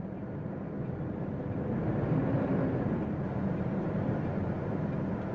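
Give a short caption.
MAN TGX articulated lorry's diesel engine and road noise, heard from inside the cab as the lorry pulls through a junction.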